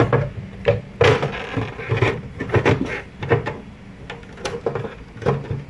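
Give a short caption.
Scattered clicks and knocks of handling around the plastic housing of an unpowered fire alarm control panel.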